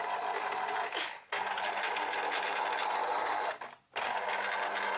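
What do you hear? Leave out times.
Electric citrus juicer running, its motor whirring steadily as an orange half is pressed onto the spinning reamer cone.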